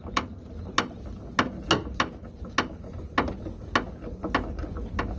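A pickup's headlight adjuster being cranked with a Lisle Ford headlight adjustment tool. It gives sharp ratcheting clicks about twice a second at an uneven pace as the headlight slowly draws in.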